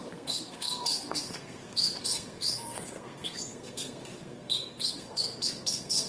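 Infant long-tailed macaque crying: a rapid run of short, high-pitched squeaks and squeals, with a few softer rising-and-falling coo calls, coming thicker in the last couple of seconds.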